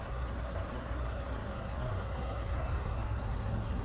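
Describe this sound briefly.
Heavy diesel truck engine idling steadily.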